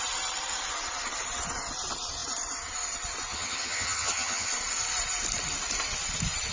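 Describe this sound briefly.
Small electric RC scale jeep (JJRC Q65 Willys) driving over dry, stony dirt.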